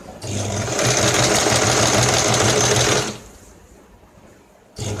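Electric sewing machine stitching a folded fabric hem in two runs. It starts about half a second in, picks up speed, stops after about three seconds, then starts again near the end.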